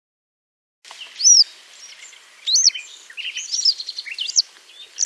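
Yellow wagtail calling: short, sharp, high slurred notes, the loudest near the start and near the end, with softer twittering between them over a faint background hiss.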